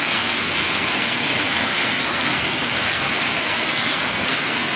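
A steady, even hiss that runs unbroken, strongest in the upper-middle range, with no pitch or rhythm in it.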